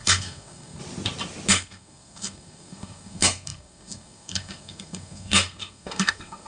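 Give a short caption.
K'NEX plastic rods snapping into their connectors by hand.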